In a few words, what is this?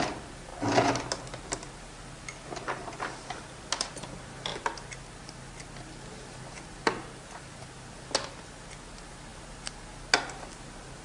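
sewing machine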